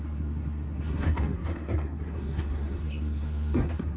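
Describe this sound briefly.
A Crane Carrier garbage truck's diesel engine drives past.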